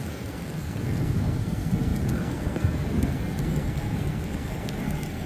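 Heavy rain pouring onto pavement, with a low rumble of thunder that swells about a second in and fades over the next few seconds.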